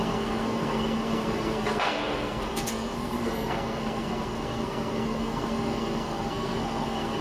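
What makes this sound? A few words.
forklift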